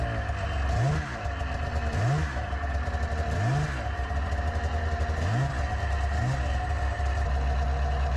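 1999 Arctic Cat ZR600's two-stroke twin engine idling and revved in about six quick throttle blips, each rising and falling back within a second.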